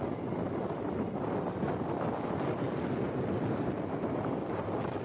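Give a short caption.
Steady noise of a vehicle driving along an unpaved dirt and gravel road: engine and tyres on the loose surface, unbroken.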